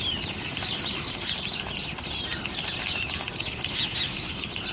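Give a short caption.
Miniature Stuart ST single-cylinder vertical steam engine running on steam: a fast, dense ticking chatter of its exhaust and valve.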